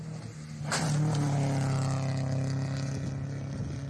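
Rally car passing at speed on a gravel stage. Its engine note jumps to its loudest about a second in as the car goes by, with a short burst of noise, then holds a steady high-revving note that slowly fades as it drives away.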